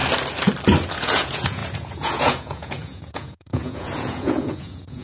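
Packaging being handled, crinkling and rustling in a quick run of bursts for about two and a half seconds, then fainter rustles near the end.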